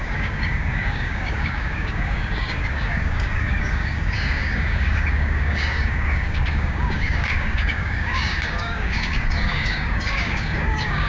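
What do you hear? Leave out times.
Birds calling over and over, with a steady low rumble underneath.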